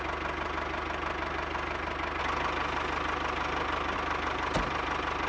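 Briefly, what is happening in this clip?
A motor running steadily with a fast, even knocking beat.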